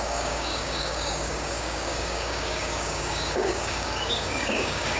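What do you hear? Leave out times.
Crickets chirping in short groups of two or three high pulses over a steady low hum. About a dozen short dull knocks come at irregular intervals and are the loudest sounds.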